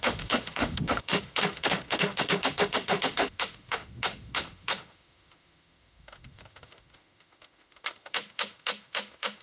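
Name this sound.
tool strikes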